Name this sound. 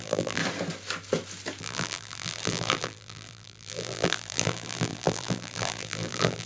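plastic packaging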